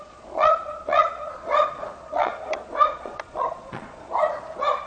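A dog barking over and over at a steady pace, about two barks a second.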